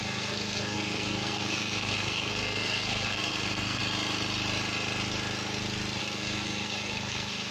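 Honda EG1000 portable generator's small engine running steadily on LPG through a gas converter kit, powering a set of lamps; the engine holds an even speed under that load.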